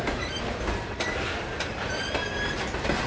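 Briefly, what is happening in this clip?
Freight train cars rolling past, wheels clicking steadily over the rail joints.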